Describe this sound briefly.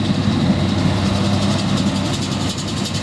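New Holland T7.210 tractor's six-cylinder diesel engine running steadily while pulling a Massey Ferguson 186 small square baler, the baler's mechanism clattering as it bales straw.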